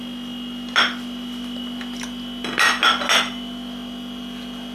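Steady electrical hum with four sharp clicks: one about a second in and three in quick succession near three seconds.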